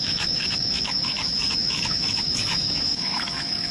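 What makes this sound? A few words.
insects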